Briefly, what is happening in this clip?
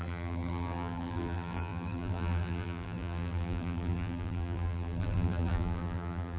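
Street traffic: cars, a van and a truck passing at an intersection, with a steady low rumble of engines and tyres.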